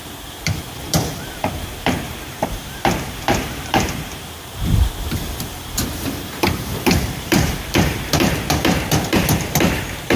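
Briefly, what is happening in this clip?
Footsteps over a steel rebar mat: sharp clicks with light knocks under them.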